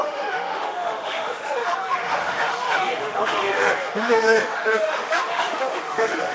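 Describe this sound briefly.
Crowd chatter: many men's voices talking over one another, unbroken throughout.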